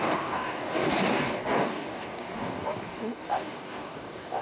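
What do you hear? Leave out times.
Wind buffeting an outdoor camera microphone, with faint distant voices.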